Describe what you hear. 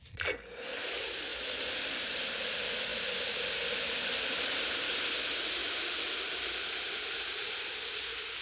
Sound effects > Natural elements and explosions
Effervescent granules poured into liquid and reacting naturally. Great for chemical reactions, liquid detail, or organic texture.